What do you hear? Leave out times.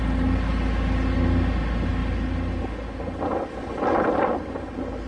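Wind rumbling on the microphone aboard a sailboat under way, over a steady drone from the boat's engine.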